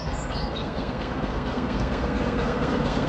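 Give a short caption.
GWR King Class four-cylinder 4-6-0 steam locomotive No. 6024 King Edward I accelerating hard: a rapid, even beat of exhaust blasts over the rumble of the train, growing steadily louder as it approaches.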